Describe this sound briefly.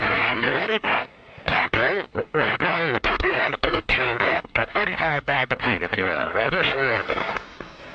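Speech over an altitude-chamber intercom, thin and crackly and hard to make out, broken by frequent clicks.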